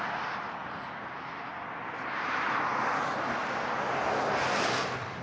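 Road traffic: a vehicle passing on the road, its tyre and engine noise swelling up and fading, loudest a little before the end.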